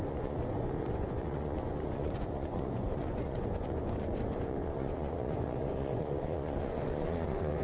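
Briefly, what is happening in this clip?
Motorcycle engine running hard at high speed with steady wind rush.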